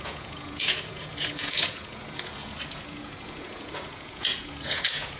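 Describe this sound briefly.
Metal hedge trimmer blade and gear parts clinking and tapping as they are handled and fitted together by hand.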